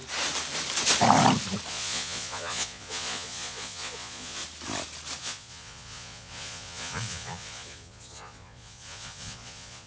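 Dogs playing in a thick layer of dry fallen leaves: the leaves rustle and scatter under their paws and muzzles. A short dog growl about a second in is the loudest sound.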